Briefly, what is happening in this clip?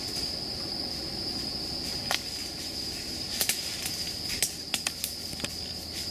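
Steady, high-pitched drone of insects trilling in the woods.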